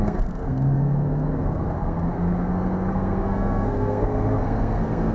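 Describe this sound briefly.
Turbocharged 2.0-litre four-cylinder engine of an Opel Insignia Country Tourer heard from inside the cabin, held at steady revs at standstill.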